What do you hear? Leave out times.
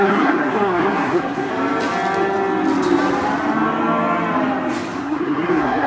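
Many cattle mooing at once, their calls of different pitches overlapping with no break.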